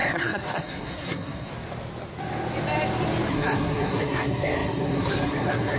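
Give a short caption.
A vehicle engine idling with a steady low hum, under voices.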